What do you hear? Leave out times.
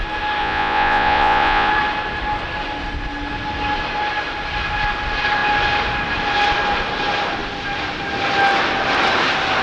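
Boeing 777-300ER's two GE90-115B turbofans at takeoff thrust through the takeoff roll and climb-out.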